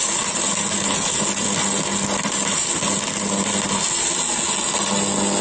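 Stick-welding arc from a Global Power Mini 200 inverter welder set to full current, a 3.15 mm electrode burning on steel with a steady crackle. The arc strikes right at the start and keeps burning evenly.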